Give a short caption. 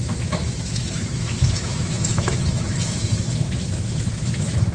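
Kitchen work with water running from a tap into a sink, in several short cuts that change abruptly.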